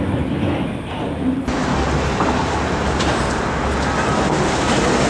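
Tunnel boring machine grinding through the concrete headwall at breakthrough: a steady rumbling noise that turns brighter and harsher abruptly about one and a half seconds in.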